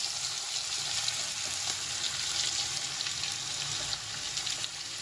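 Sliced ivy gourd (kovakkai) sizzling steadily in hot oil in a kadai just after being tipped in, with light crackling throughout.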